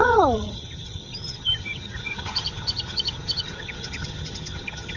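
Small birds chirping and calling again and again in short high notes, over a steady high insect drone. Right at the start a loud call slides down in pitch for under a second.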